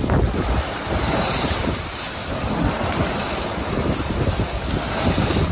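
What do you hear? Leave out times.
Wind buffeting the microphone and waves rushing and splashing aboard a sailing yacht under way in about 17 knots of wind.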